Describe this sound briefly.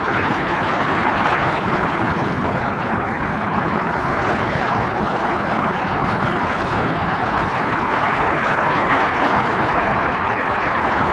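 Steady wash of distant city traffic noise, even throughout with no single vehicle standing out.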